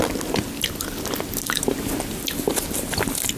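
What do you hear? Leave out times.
Close-miked eating of raw marinated crab (gejang): a dense stream of small crunches and cracks as the soft, easily broken shells are bitten and chewed.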